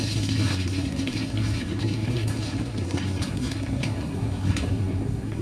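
Beaten egg mixture sizzling and crackling as it is poured into a hot square frying pan on a portable gas stove, the hiss strongest at first as the egg hits the pan. A steady low hum runs underneath, and a single sharp clink comes near the end.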